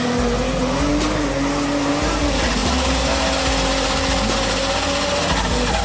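Toyota Supra tuned to over 700 wheel horsepower doing a burnout: the engine is held at high, steady revs while the spinning rear tyres squeal.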